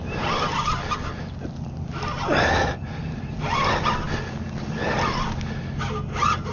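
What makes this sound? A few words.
fishing reel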